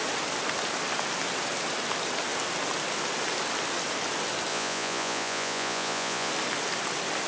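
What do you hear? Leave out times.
Steady rain falling: an even hiss that holds at one level throughout.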